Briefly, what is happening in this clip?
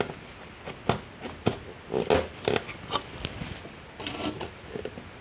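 Light taps and scrapes of stand-up cardboard nativity figures being handled and set into place on a card display: a scatter of short clicks.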